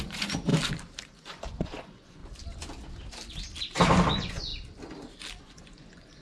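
A cat chewing dry kibble and wet food from a plastic tray: a run of quick, crisp crunching clicks. About four seconds in there is a louder burst of sound with high chirps, like small birds.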